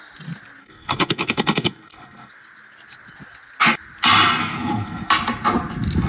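A quick rattle of about nine sharp metallic clicks, then, about three and a half seconds in, hammer blows on 22-gauge sheet-metal coping, the second and loudest one ringing on, followed by lighter knocks.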